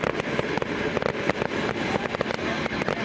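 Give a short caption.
Aerial fireworks bursting in a dense, rapid string of bangs.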